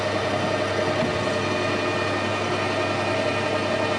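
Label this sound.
metal lathe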